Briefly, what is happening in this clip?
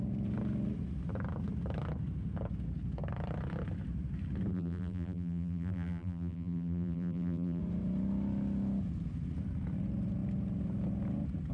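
ATV engine running under load at fairly steady revs as it pushes through deep mud water, the pitch wavering up and down.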